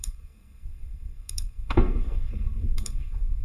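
Four short, sharp clicks spread over a few seconds, three of them quick double clicks, over a low steady hum.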